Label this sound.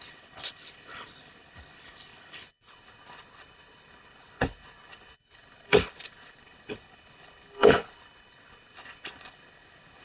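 chopping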